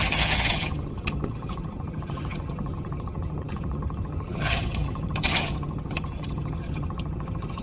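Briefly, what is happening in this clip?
Steady low hum inside a car's cabin, with bursts of rustling, handling noise and chewing as food is eaten and a plastic soda bottle is handled.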